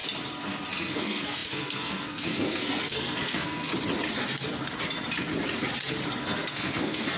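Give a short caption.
Automatic hot nut-forging line at work: a dense, continuous clatter of metal-on-metal knocks and clinks as the forging press works red-hot steel bar, over a steady machine hum with a faint steady tone.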